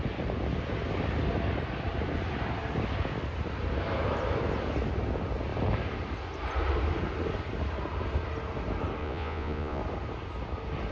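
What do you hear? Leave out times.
Airbus A350-1000's Rolls-Royce Trent XWB-97 turbofans running at low taxi power as the airliner taxis after landing.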